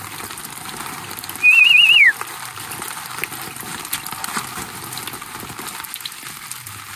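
A puppy gives one short, high-pitched whine about one and a half seconds in, wavering quickly and dropping in pitch at the end.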